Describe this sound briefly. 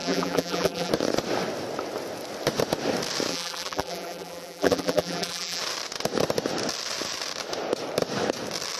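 A 600-shot compound firework cake firing.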